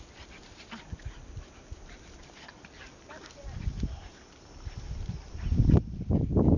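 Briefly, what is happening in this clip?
Two small curly-coated dogs play-fighting.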